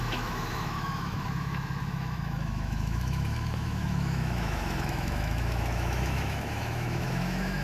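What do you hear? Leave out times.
Off-road vehicle engine revving hard under load while a stuck UAZ is pulled out of a flooded rut on a tow line.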